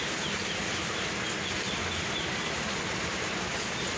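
Steady outdoor background noise, with a faint run of short, high, slightly falling chirps, about four a second, through roughly the first half.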